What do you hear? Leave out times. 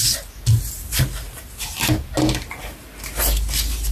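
A tarot deck being shuffled and handled by hand: scattered taps and slaps of the cards.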